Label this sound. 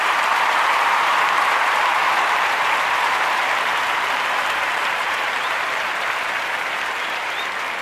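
applause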